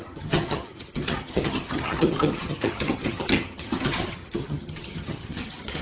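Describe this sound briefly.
Two Akita dogs play-wrestling on a wooden floor: short dog vocalizations over many quick clicks and scuffles of claws and paws on the boards.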